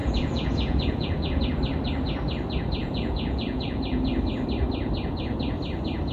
Soundscapes > Nature
A northern cardinal sings amongst other birds.